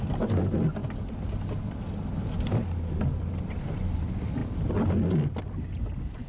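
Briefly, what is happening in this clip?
Plow truck's engine running as it pushes through snow, heard from inside the cab as a steady low hum.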